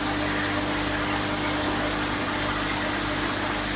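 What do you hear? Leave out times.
Aquarium pump equipment running: a steady hum with a constant low tone and an even hiss of bubbling water.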